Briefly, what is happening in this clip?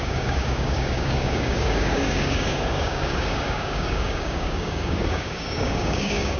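Hong Kong double-decker electric tram running on its street rails, a steady low rumble mixed with city traffic.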